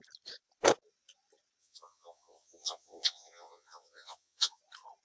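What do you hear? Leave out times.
Close-miked eating sounds of a man eating vegetable khichdi by hand: chewing and wet mouth noises with many short, sharp smacking clicks.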